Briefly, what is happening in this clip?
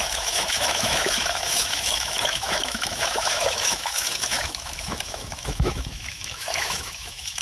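Water splashing and sloshing through a gold-prospecting sluice box as clay-rich tailings are washed through it, with many small irregular splashes.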